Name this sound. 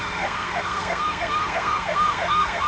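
ambulance siren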